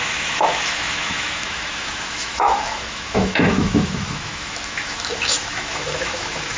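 A chef's knife trimming and peeling onions on a wooden cutting board: a few separate sharp knocks and clicks, the loudest about three and a half seconds in, with soft crackling of onion skin. Beef frying in a wok sizzles in the background and fades about one and a half seconds in.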